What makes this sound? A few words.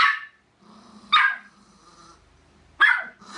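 dog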